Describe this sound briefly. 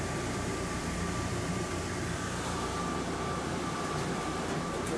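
Automated people mover train running through a tunnel: steady running noise with a low hum and a thin, steady whine.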